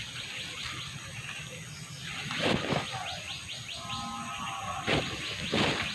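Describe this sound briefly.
Woven plastic sack rustling and crinkling in several short swishes as it is handled, with birds chirping in the background.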